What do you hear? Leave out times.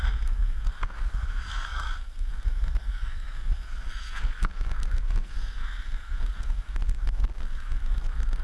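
Wind rumbling and buffeting on the microphone of a camera worn by a skier running downhill, with the hiss and scrape of skis sliding over snow that swells and fades with the turns.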